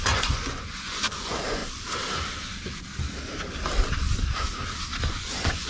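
A wet, soapy window pane being scrubbed by hand with a cleaning pad: rubbing strokes on the glass, with a sharp click about a third of half a second in and a low rumble underneath.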